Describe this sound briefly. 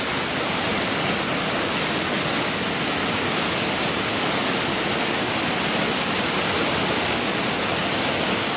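Heavy rain mixed with hail pelting down, a loud, steady rushing hiss with no break.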